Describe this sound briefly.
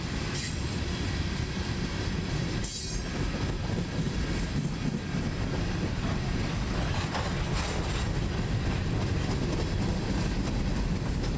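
Freight train's tank cars and covered hoppers rolling past close by: a steady rumble of steel wheels on the rails, with scattered clicks as the wheels pass over rail joints.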